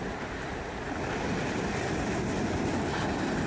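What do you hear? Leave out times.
Ocean surf on a sandy beach.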